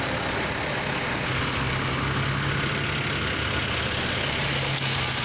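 Heavy truck engine idling, a steady low hum that grows stronger about one and a half seconds in, over a constant hiss.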